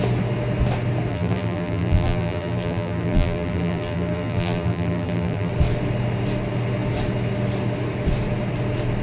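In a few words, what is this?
exercise movement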